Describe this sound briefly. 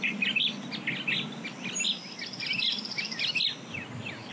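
Songbirds singing.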